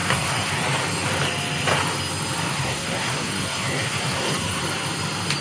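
Bissell Featherweight corded stick vacuum running steadily on carpet, picking up powder, with a few sharp clicks. Near the end it is switched off with a click and its motor whine falls away.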